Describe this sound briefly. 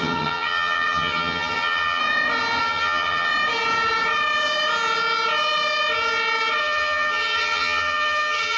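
German two-tone emergency sirens (Martinshorn) of an approaching ambulance and fire engines, alternating steadily between a high and a low tone, with several horns overlapping and growing louder as the convoy nears.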